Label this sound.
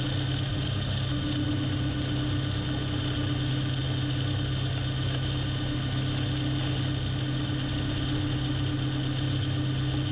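tractor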